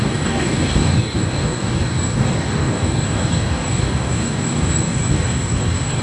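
Trenitalia double-deck regional train rolling slowly along the platform, a steady rumble of wheels on rail with a thin, high-pitched wheel squeal over it.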